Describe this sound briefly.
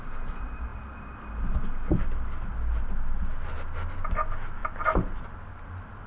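Stacks of trading cards being handled and set down on a cloth-covered table: a few soft knocks and stretches of low rumbling handling noise.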